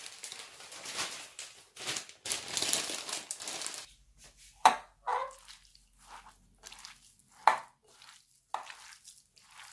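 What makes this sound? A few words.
meat kneading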